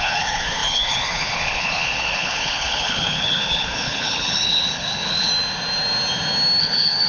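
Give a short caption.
Airbus Helicopters AS355N Ecureuil 2's Turbomeca Arrius 1A turboshaft engine starting up.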